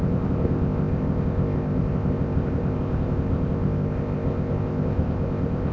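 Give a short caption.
Jet airliner cabin noise at cruise: a steady roar of engines and airflow with a constant hum.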